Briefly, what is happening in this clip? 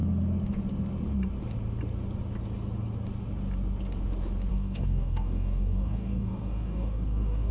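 Jeep TJ engine running at low revs as it drives over snow, a steady low drone heard close from the hood.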